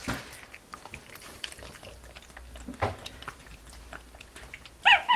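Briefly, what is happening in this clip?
Black-capped capuchin monkey drinking from a plastic water bottle, with soft wet clicks and smacks from its lips and tongue.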